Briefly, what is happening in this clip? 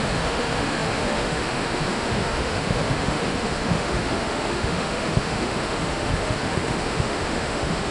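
Steady rush of whitewater from a mountain creek's cascades, swollen by heavy rain.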